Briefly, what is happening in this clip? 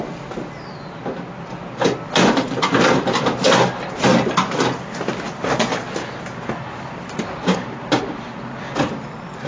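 Irregular clicks, knocks and rattles of hands working a small box mounted on a house wall.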